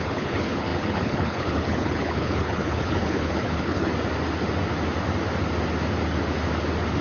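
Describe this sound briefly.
Small garden waterfall cascading over stacked stone ledges into a pool: a steady, unbroken rush of splashing water.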